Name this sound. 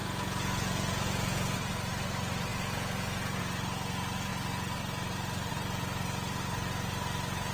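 generator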